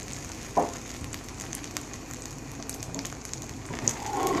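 Egg omelette frying in oil in a nonstick pan: a quiet, steady sizzle with scattered small crackles, and a brief knock about a second in.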